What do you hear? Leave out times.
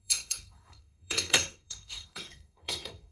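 Irregular metallic clinks and knocks of a tool change on a milling machine: the fly cutter is taken out of the spindle and an end mill fitted, with wrenches clinking on the collet chuck. A short rush of noise comes first.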